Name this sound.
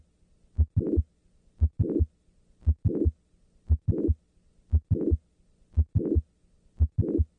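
heartbeat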